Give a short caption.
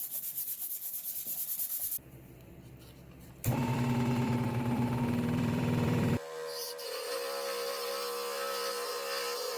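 Sanding sponge rubbing over a primed sheet-metal toy-piano panel by hand, a rough rasping stroke with two short breaks.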